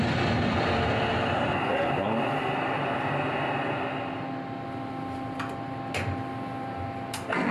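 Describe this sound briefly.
Sharp clicks from a control panel's switches.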